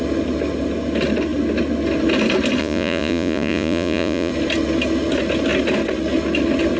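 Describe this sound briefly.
Excavator's diesel engine running steadily, with a few sharp knocks over it.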